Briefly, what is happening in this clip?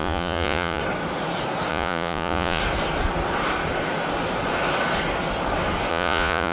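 Jet airliner engines running on the apron: a steady rush of engine noise with a thin, faint high whine over it.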